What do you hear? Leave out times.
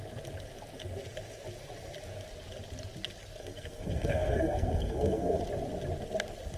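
Scuba diver's exhaled bubbles from the regulator, heard through an underwater camera housing.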